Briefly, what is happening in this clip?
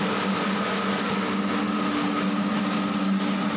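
SM-D50 anti-smog gun running: its large fan drives a water-mist plume, giving a steady low hum over a constant rushing hiss.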